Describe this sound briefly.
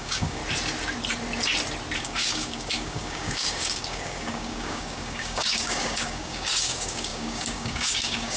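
Lemon being squeezed by hand over a sieve into a bowl: faint squelching and juice dripping and splashing into the liquid, in scattered short ticks.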